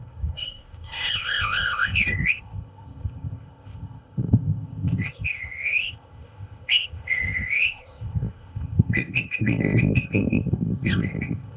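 Parakeets whistling. First comes a long warbling whistle that wavers up and down, then pairs of short slurred whistles, and about nine seconds in a quick run of short rising notes. A low rumble comes and goes underneath.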